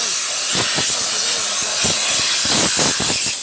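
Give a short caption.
Compressed air hissing from a blow-gun nozzle on an air hose, blown into a forklift hub and clutch housing, with a few light knocks of metal.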